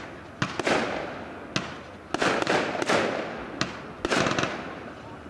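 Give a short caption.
Fireworks display.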